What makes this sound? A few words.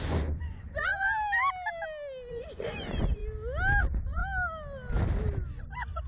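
screaming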